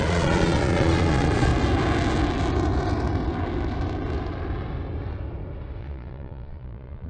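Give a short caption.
Su-22 Fitter fighter-bomber's AL-21F-3 afterburning turbojet on a low pass.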